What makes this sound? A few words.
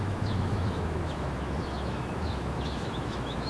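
birds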